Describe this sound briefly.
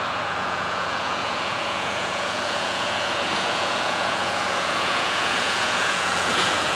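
CSX maintenance-of-way rail equipment approaching on the track, its engine and running noise growing steadily louder.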